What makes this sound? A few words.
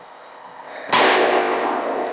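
pistol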